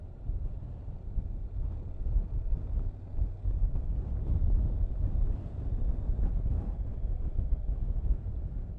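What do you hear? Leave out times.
Wind buffeting the microphone of a moving motorcycle in gale-force gusts.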